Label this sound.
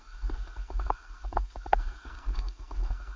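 footsteps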